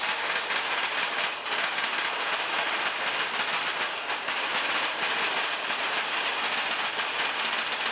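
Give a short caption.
Roller coaster train running along its track, heard from on board: a steady loud rumble with a fast rattle of wheels and cars.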